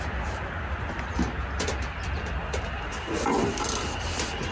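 Drain parts being fitted into a stainless steel sink by hand: a few light clicks and one sharp knock about three and a half seconds in, over a steady low rumble.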